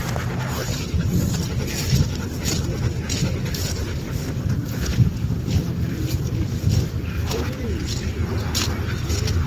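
Irregular soft footfalls and rustling in grass over a low outdoor background, with one faint rising-and-falling call, voice- or whine-like, about seven and a half seconds in.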